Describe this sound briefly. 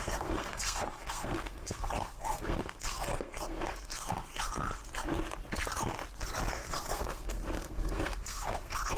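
Frozen sweet ice cake being bitten and chewed close to the microphone: a dense, irregular run of crisp crunches and crackles.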